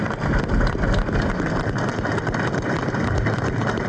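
A crowd of soldiers applauding: steady, dense clapping.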